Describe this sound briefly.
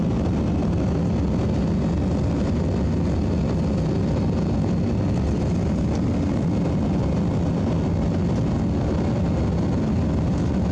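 Steady drone of an Airbus A321's jet engines, heard inside the cabin during the climb after takeoff, holding the same pitch and level throughout.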